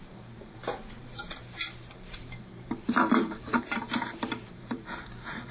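New Sloan FlushMate plastic cartridge being screwed down into a pressure-assist toilet tank with pliers: irregular clicks and knocks, loudest about two and a half seconds in.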